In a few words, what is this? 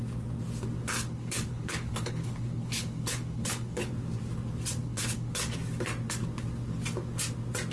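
playing cards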